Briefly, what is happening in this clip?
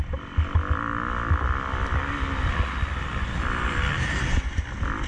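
KTM 250 SX-F four-stroke single-cylinder motocross bike engine revving up and down repeatedly as it is ridden hard around the track. Under it runs a constant low rumble with many short knocks.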